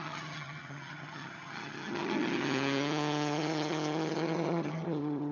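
Peugeot rally car engine accelerating hard on gravel, its pitch climbing steadily and getting louder from about two seconds in. There is one quick upshift about four and a half seconds in, after which it pulls on at a lower pitch.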